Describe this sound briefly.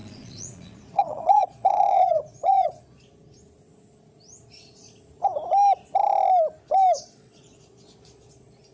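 Spotted dove cooing loudly.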